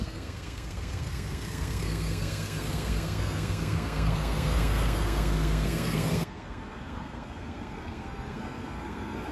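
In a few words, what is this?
car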